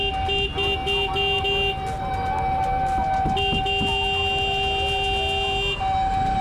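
Vehicle horns honking in heavy street traffic: one horn held almost the whole time, while another sounds a quick string of short toots, about three a second, and then a long blast starting just before three and a half seconds in, over the low rumble of engines.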